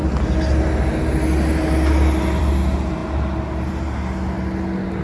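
Low engine rumble of a motor vehicle passing on the street, swelling to its loudest about one and a half seconds in and then fading.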